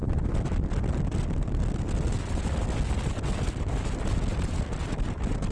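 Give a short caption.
Wind rushing and buffeting over the microphone of a motorcycle-mounted camera at road speed, with the BMW R1200GS Adventure's flat-twin engine running underneath. The noise stays loud and steady throughout.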